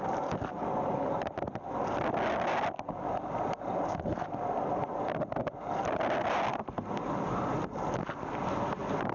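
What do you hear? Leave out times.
Fisher & Paykel Nautilus dishwasher mid-wash, heard from inside the tub through a waterproof camera's housing: a loud, continuous rush of water jets pelting the camera, with rapid irregular knocks from the spray.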